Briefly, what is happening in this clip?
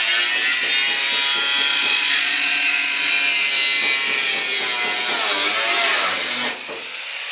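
Angle grinder with a cutting disc cutting through a car's steel front wing: a loud whine whose pitch sags and recovers as the disc bites, stopping and spinning back up several times.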